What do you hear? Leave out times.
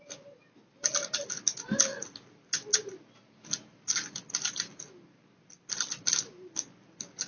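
Plastic clicking and clacking of an MF3RS stickerless 3x3 speed cube being turned by hand, in short bursts of quick turns separated by brief pauses.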